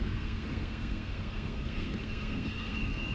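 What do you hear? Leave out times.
Ultra Heavy-Lift Amphibious Connector prototype running: a low engine rumble under a steady high whine.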